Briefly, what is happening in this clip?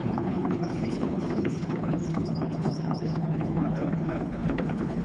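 Diesel engine of an excavator running with a steady low drone.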